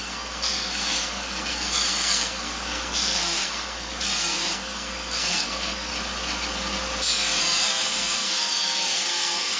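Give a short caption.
Angle grinder fitted with a sanding disc and mounted under a table as a disc sander, running with a steady motor hum while wood is sanded against the disc. The sanding makes a hissing rasp that stops each time the wood is lifted.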